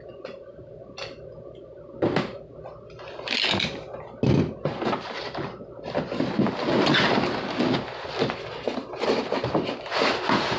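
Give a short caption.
Unboxing noise from a cardboard retail box and its styrofoam insert.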